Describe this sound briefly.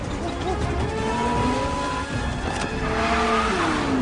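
Tires squealing and skidding as a red Dodge Viper slides sideways on wet asphalt, with its V10 engine revving.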